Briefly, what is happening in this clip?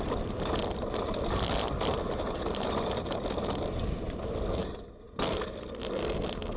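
Mountain bike riding a dirt trail, heard from a handlebar-mounted camera: a steady loud rumble of wind on the microphone and tyres on dirt, with rattling and knocks from the bike over bumps. Several times the noise dips briefly and comes back with a sudden loud jolt.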